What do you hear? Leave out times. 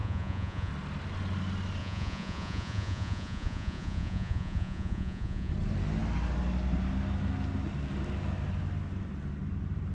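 Road traffic.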